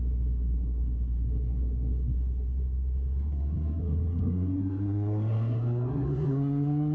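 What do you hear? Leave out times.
Turbocharged 2JZ straight-six engine of a 1995 Toyota Soarer under way.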